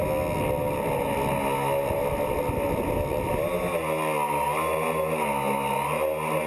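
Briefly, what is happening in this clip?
A tricopter's electric motors and propellers whining steadily.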